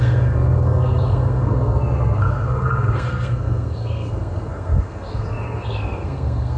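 Birds chirping a few times in short calls, with one brief whistle, over a steady low rumble. A single soft thump comes about four and a half seconds in.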